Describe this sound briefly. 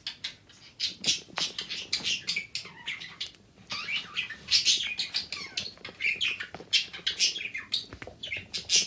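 Shih Tzu puppy playing rough with plush toys on a fleece blanket.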